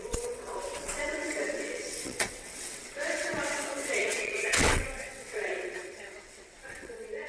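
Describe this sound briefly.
Passengers talking in a crowded, noisy train carriage.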